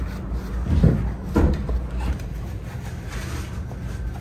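Handling noise of the lawnmower's plastic air filter cover being fitted back on, with two short knocks about a second and one and a half seconds in, over a steady low hum.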